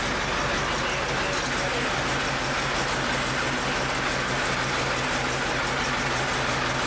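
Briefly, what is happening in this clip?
Machinery running steadily nearby: a constant low mechanical drone and hum that does not change in speed.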